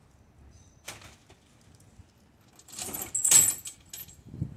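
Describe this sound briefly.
Yard gear being handled in the bed of a pickup truck: scattered light clinks and rattles.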